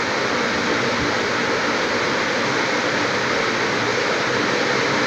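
A steady, even hiss that runs on without a break.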